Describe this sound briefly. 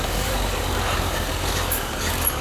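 Triumph Explorer XCa's inline three-cylinder engine running at low, varying throttle as the adventure bike is ridden slowly along a rough dirt forest track.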